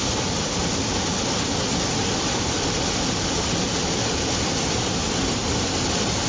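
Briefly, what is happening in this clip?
Large waterfall: a loud, steady rush of falling water.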